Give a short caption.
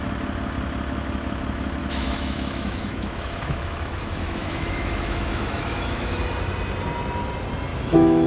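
Red double-decker bus standing at a stop with a steady low engine rumble.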